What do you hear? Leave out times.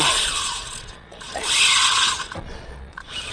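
Spinning reel winding in a hooked fish.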